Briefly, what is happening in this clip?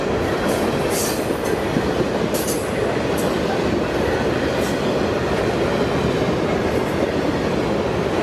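Covered hopper wagons of a long freight train rolling past: a steady rumble and clatter of steel wheels on the rails.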